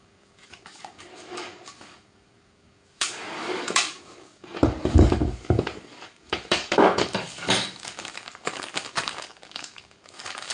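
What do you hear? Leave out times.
Hands handling a Parkside PSTK 800 A1 jigsaw and clear plastic: irregular crinkling and rustling, with a few sharp knocks and clicks of the tool's plastic body and base plate against the table.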